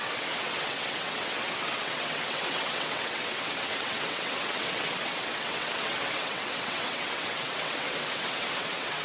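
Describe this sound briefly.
Forest stream rushing steadily, a continuous even wash of water noise, with a thin steady high-pitched tone running over it.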